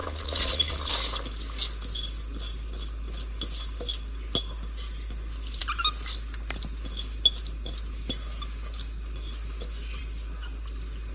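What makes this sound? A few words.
cooking pot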